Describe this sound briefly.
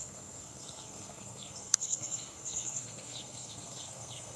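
A steady, high-pitched insect trill.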